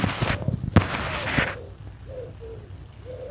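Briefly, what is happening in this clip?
A pigeon cooing: a run of short low coos repeated throughout.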